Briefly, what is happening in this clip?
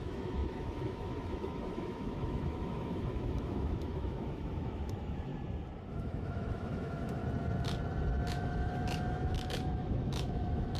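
Electric skateboard rolling fast over asphalt: a steady rumble of the wheels on the road.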